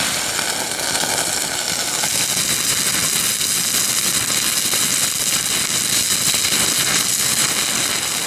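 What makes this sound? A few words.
fire and frying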